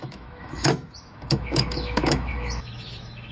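A double-pole 20-amp circuit breaker for a pool pump snapped off and back on to power-reset the pump: two sharp clicks about a second apart, followed by a few fainter clicks.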